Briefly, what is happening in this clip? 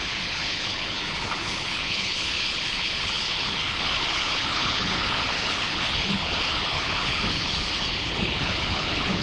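DB class 23 steam locomotive letting off steam.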